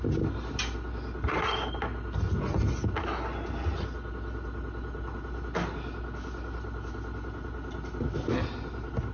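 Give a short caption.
A steady low room hum.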